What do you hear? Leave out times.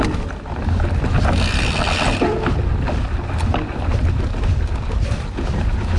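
Mountain bike riding over a dirt trail, picked up by a camera on the bike's seatpost.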